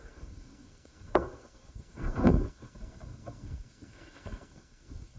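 Wooden boards being handled on a wooden workbench: a sharp knock about one and a half seconds in, a louder, longer bump about a second later, then a few light taps.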